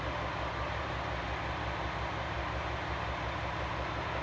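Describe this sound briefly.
KiHa 120 diesel railcar idling at the platform, a steady low engine hum.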